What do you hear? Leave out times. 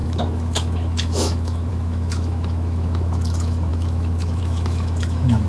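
Eating by hand: scattered wet clicks and smacks from chewing and from fingers pulling apart grilled chicken inasal and scooping rice. A steady low hum runs underneath.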